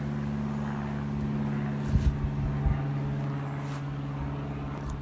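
A steady engine drone holding one pitch, with a few low thumps about one and a half and two and a half seconds in.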